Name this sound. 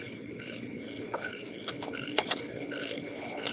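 frog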